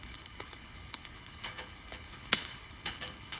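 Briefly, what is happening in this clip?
Campfire crackling in a fire pit under a grill grate: irregular pops and ticks.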